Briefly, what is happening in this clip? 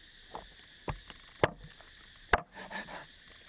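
Chopping: about a dozen sharp, separate strikes at irregular intervals, often in groups of two or three, over a steady high drone of insects.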